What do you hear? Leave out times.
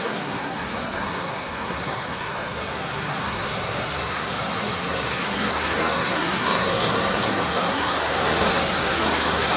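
Kubota M6040SU tractor's diesel engine running steadily under load while it drives a rear rotary tiller through wet paddy mud.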